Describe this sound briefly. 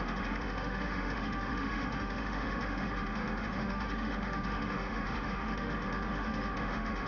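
Engine of an open 500 class winged micro sprint car, heard from on board while racing on dirt. It runs loud and nearly steady at high revs.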